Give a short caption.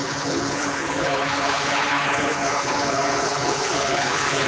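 Small multirotor drone hovering, a steady many-toned propeller whine. Its higher hiss sweeps up and down for a while as it shifts position.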